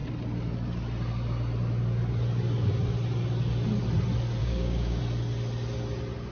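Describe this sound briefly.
Automatic tunnel car wash heard from inside the vehicle's cabin: water spraying and streaming over the windshield over a steady low machinery hum.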